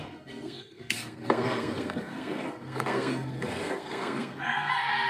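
A rooster crows near the end, one long call. Before it, a metal ladle stirs and scrapes through a pot of boiling soup.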